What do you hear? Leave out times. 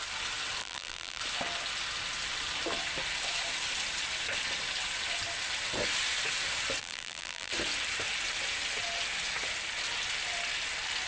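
Ground chili spice paste sizzling steadily in a hot metal wok as pieces of catfish and onion are added, with a few sharp clinks of the metal spatula against the pan.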